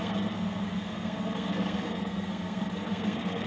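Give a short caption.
Accurascale OO gauge Class 37 model locomotive's DCC sound decoder playing a diesel engine start-up through its onboard speaker.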